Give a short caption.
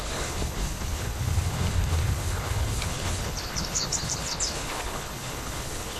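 Low wind noise on the microphone.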